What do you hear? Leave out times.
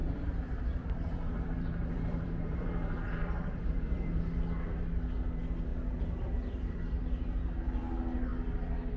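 Steady low drone of distant engines, a continuous rumble with a constant hum running under it, heard as park ambience.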